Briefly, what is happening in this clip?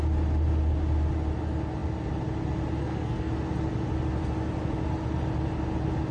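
Mercedes-Benz Citaro C2 LE city bus heard from inside the cabin while driving: steady engine drone and road rumble with a constant hum.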